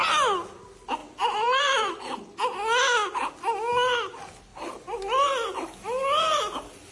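Baby crying in a run of about six short wails, roughly one a second, each rising and then falling in pitch.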